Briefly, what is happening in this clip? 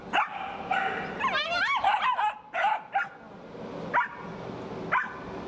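Several kenneled dogs barking at intervals, with high yips and drawn-out whining calls in between.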